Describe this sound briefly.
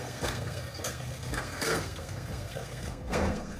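Tap water running into a stainless steel sink during hand dishwashing.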